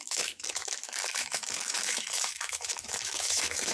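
Foil wrapper of a trading-card pack crinkling and crackling as it is pulled open by hand.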